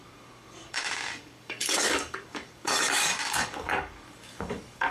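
Small screws and a rotisserie motor being handled on a workbench: light metallic clinks and rattles in several short bursts with quiet gaps between.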